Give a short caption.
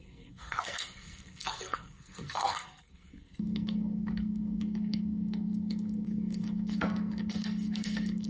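Three short swishes of water in a bathtub.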